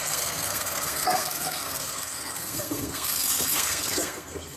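A steel spoon stirring a thin masala gravy in a stainless steel kadai just after water has been added, the liquid sizzling steadily in the hot pan. The spoon clinks against the pan about a second in and scrapes harder around two and a half to three and a half seconds in.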